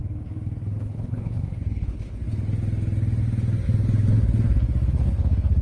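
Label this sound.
vehicle engine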